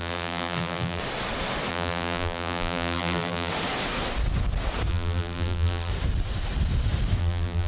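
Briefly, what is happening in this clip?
Rough Baltic Sea surf breaking and washing over wooden groynes below a sea wall, with strong wind buffeting the microphone.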